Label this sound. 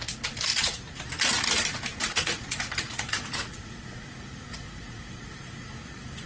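plastic packaging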